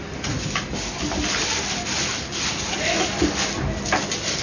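Clear plastic packaging bag crinkling and rustling in the hands in repeated bursts as it is worked open.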